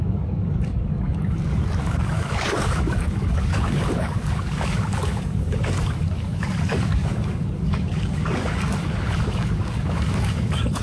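Water splashing in irregular strokes as a swimmer does the dog paddle, over a steady low rumble of wind on the microphone.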